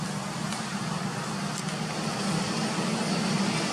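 Steady low hum of a distant motor over a background hiss, with a few faint clicks of dry leaves under monkeys' feet.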